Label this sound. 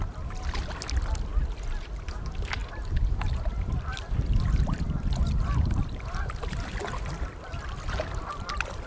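goose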